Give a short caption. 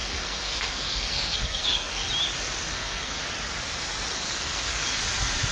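Steady outdoor background hiss.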